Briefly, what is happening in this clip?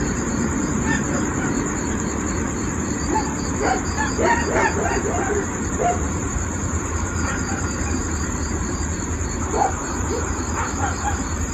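Crickets chirping in a steady, high, pulsing trill, with a few faint short sounds scattered through it at lower pitch.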